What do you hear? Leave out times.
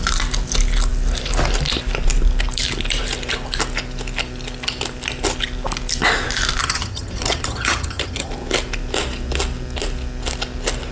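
Close-miked eating sounds: a person biting and chewing crispy fried chicken.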